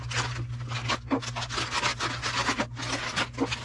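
Clear plastic parts bags rustling and crinkling as hands pick them up and handle them, a run of irregular short rustles over a low steady hum.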